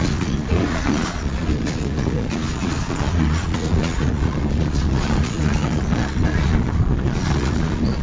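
Class S8 diesel multiple unit running along the track, heard from its open doorway: a steady rumble of wheels on rails, with irregular clicks from the wheels over the track.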